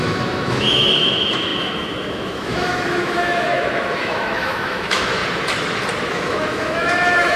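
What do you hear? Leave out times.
Ice hockey rink sound.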